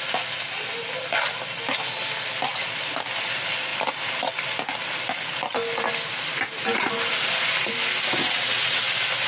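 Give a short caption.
Diced meat and onions sizzling in hot oil in a wok.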